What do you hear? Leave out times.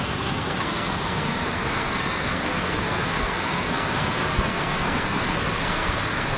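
Steady rush of a nearby waterfall.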